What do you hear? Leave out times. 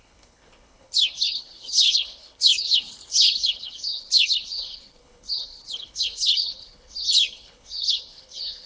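Small birds chirping.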